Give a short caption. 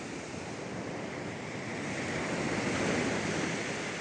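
Black Sea surf washing onto a sandy beach.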